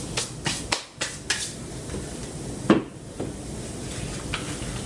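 Sharp taps and clicks of spice jars being handled on a kitchen counter: about six quick ones in the first second and a half, a louder knock about three seconds in, and a few lighter clicks after.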